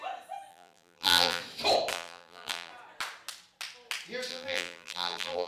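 Voices calling out, loudest about a second in, with a run of sharp, irregular hand claps between about two and four and a half seconds in.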